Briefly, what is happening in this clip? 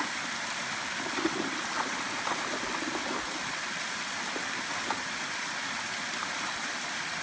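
Shallow creek water rushing steadily over a small rock ledge, an even hiss.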